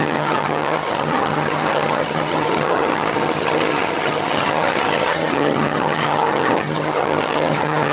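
Hydraulic excavators' diesel engines running steadily while their steel buckets scrape and break up stone rubble and masonry, with frequent sharp knocks and clatters of falling rock.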